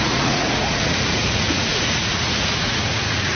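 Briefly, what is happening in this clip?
Road traffic on a wet street: a steady hiss of tyres on wet asphalt.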